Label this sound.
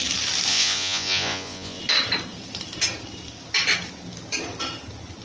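frying pan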